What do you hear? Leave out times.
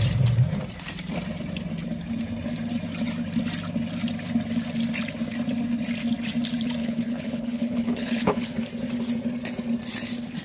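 Small freshwater snails rubbed by hand against a concrete floor, their shells clicking and grinding together on the rough surface.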